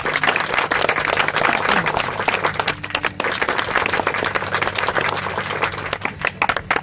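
A group of people clapping in applause, starting all at once and thinning toward the end into scattered separate claps.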